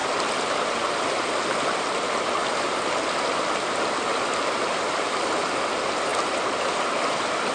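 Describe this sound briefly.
Shallow, boulder-strewn river flowing steadily over and around rocks, an even, continuous sound of running water.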